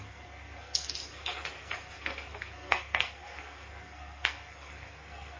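A plastic food pouch crinkling and clicking as it is picked up and handled: a quick run of sharp crackles over about two seconds, then one more click, over a steady low hum.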